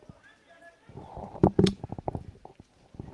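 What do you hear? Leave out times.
Pitch-side sound of an amateur football match.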